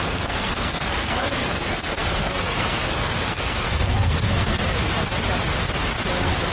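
Steady rain falling, heard as an even hiss with many small drop ticks. A brief low rumble comes about three and a half seconds in.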